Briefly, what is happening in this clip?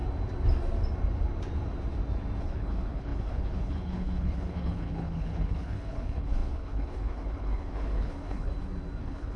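Cabin noise of a Solaris Trollino 18 trolleybus with Škoda electric drive under way: a steady low rumble of tyres and road with a faint electric hum, and a few small rattles.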